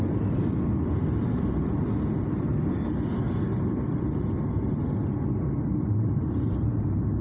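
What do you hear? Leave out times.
Car driving on a wet road, heard from inside the cabin: a steady rumble of engine and tyres, with tyre noise from the wet tarmac.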